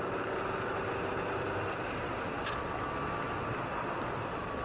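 Steady engine and road noise of a car driving on a snowy road, heard from inside the cabin through a dash cam. A faint high whine joins about halfway through, along with a few light clicks.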